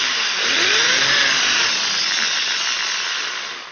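Electric drill with a small bit boring through a seasoned cherrywood handle held in a vise. The motor runs steadily with its pitch wavering under load, slows and cuts out near the end, then starts again.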